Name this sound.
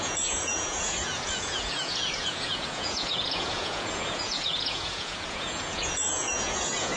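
wind chime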